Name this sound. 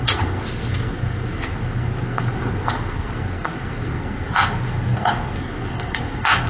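wooden pieces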